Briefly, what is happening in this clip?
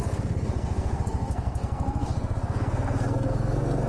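Royal Enfield 350 single-cylinder engine idling with a steady, even thump.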